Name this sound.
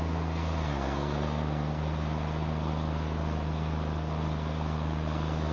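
tractor engine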